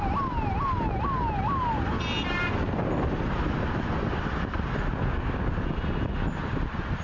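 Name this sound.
police siren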